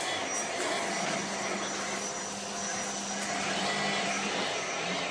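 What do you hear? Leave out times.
Trapezoidal roofing-sheet roll forming machine running, a steady mechanical whir as painted steel sheet feeds through its forming rollers.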